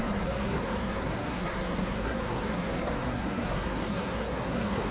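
Steady background hiss with a faint low hum, and a single short click near the end.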